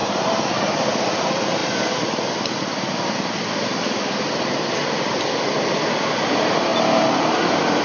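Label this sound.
road traffic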